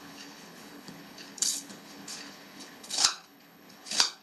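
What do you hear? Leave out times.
Kitchen knife cutting through an onion onto a cutting board.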